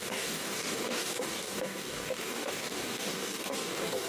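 Sliced garlic sizzling in hot oil in a nonstick frying pan, with a spatula stirring it and clicking against the pan about seven times.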